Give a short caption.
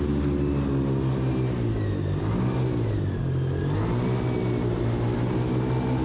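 An airboat's engine and caged air propeller running steadily as the boat skims across marsh grass.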